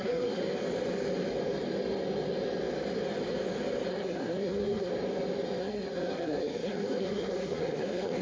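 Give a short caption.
A forge running with a steady, unchanging noise while knife blades heat in it toward hardening temperature, just short of going non-magnetic before an oil quench.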